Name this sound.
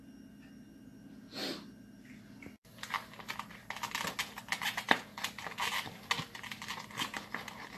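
plastic packaging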